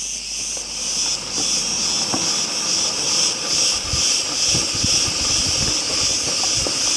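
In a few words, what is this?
insects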